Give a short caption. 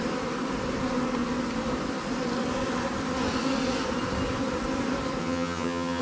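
Honey bees buzzing around an open hive and a frame of comb, a steady hum of many wings with a low drone and overtones above it.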